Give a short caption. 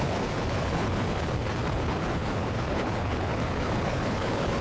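Loud, steady rush of wind buffeting the microphone of a camera riding on a moving motorcycle, with the bike's engine running underneath.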